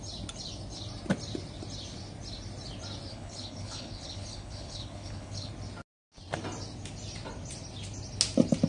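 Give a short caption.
Small birds chirping steadily in the background, over a low steady hum. A few sharp clacks and taps.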